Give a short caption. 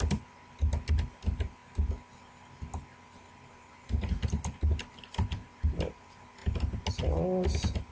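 Typing on a computer keyboard: runs of keystrokes in several bursts with short pauses between them.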